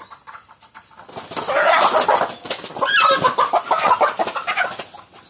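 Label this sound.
chicken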